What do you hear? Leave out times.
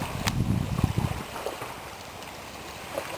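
Steady outdoor wash of light wind and small waves lapping on a sandy shore.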